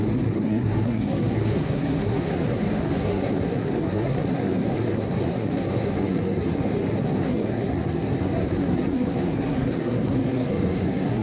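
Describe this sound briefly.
The de Havilland Mosquito's two Merlin V12 piston engines idling steadily on the ground, propellers turning.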